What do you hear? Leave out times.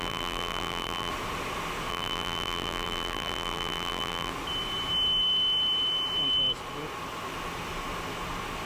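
Steady cabin noise of a small aircraft in flight: engine and airflow noise with a constant hum.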